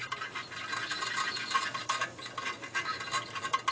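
Flux and soft solder crackling and spitting irregularly as a heavy-duty soldering gun's tip melts solder into a stainless-steel-to-brass joint, under a faint steady low hum.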